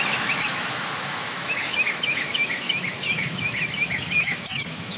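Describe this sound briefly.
Outdoor ambience of a steady low rush with small birds chirping on and off.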